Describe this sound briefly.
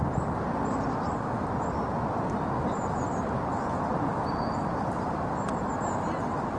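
Outdoor ambience: a steady rush of background noise, with small birds chirping high and quick, in runs of chirps through the whole stretch.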